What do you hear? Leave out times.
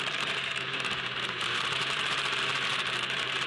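Formula Ford racing car's four-cylinder engine running at speed, heard from on board.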